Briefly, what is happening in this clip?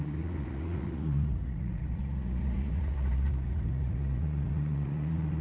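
Vehicle engine heard from inside the cab while driving.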